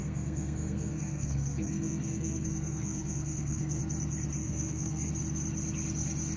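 Jeep Wrangler's engine running steadily, with a power-steering whine that the owner puts down to a thrown belt. A high, rapidly pulsing tone runs over it.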